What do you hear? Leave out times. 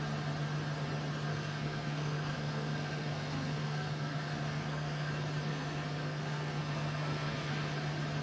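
Okuma MU-500 universal vertical machining center running during a boring operation with a long tool.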